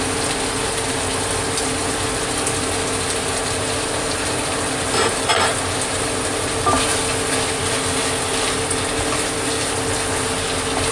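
Tomato sauce with scrambled egg and spring onion sizzling and simmering in a pan, over a steady low hum. One sharp clink of a utensil or plate against the pan about five seconds in, with a couple of lighter knocks around it.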